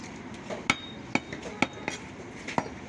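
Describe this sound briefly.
Butcher's cleaver chopping beef on a wooden tree-trunk block.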